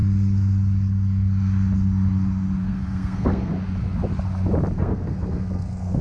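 A steady low droning hum, engine-like, runs throughout. From about three seconds in come irregular rustling and flapping bursts as a parachute canopy comes down and collapses on landing, with wind buffeting the microphone.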